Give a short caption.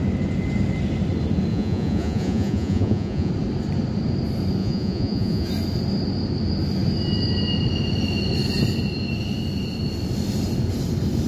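Norfolk Southern double-stack intermodal freight train rolling past: a steady rumble of wheels on rail.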